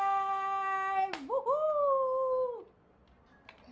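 A wordless held vocal cheer: one long steady 'ooh' note, cut off about a second in by a single sharp slap, then a shorter 'whoo' that rises and falls away.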